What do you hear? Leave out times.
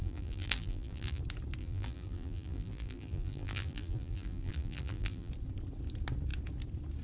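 Wood campfire crackling, with irregular sharp pops scattered throughout over a steady low rumble.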